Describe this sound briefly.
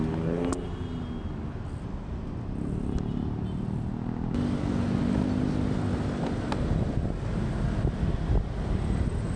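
City road traffic heard from a moving bicycle: cars and motorcycles running close by over a steady low rumble of wind on the microphone.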